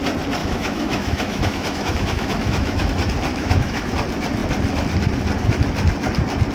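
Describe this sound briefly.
A towel-wrapped plastic bag of ice cubes and salt being shaken fast and without pause. The ice rattles and the cloth rustles in a steady, rapid rhythm. This is the shaking stage that freezes a small bag of ice cream mixture packed inside.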